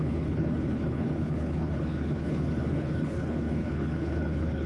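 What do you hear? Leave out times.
Cabin noise of a Southwest Boeing 737 climbing after takeoff, heard from a window seat over the wing: steady engine and airflow noise with a thin steady whine above it.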